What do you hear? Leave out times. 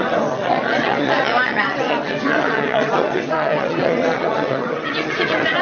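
Chatter of many people talking over one another, with no single voice standing out, in a large hall.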